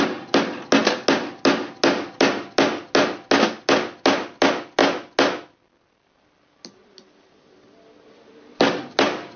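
Hammer blows on a metal pipe used as a driver to press a new ball bearing onto its bolt. About sixteen ringing strikes come at roughly three a second, then a pause, then five more.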